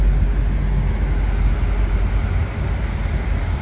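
Steady low rumble of road vehicles, with an even hiss above it.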